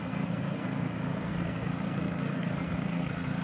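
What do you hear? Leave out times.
Small gasoline engine of a John Deere two-stage snowblower, a pieced-together 'Franken blower' with a swapped-in engine, running steadily under load while the auger clears deep snow.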